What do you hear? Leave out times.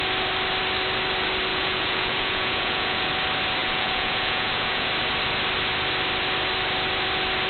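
Steady static hiss with a few faint, constant hum tones underneath; it does not change at all.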